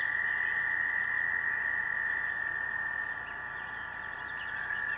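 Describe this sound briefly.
A chorus of frogs or toads trilling steadily: several long, overlapping trills at slightly different pitches.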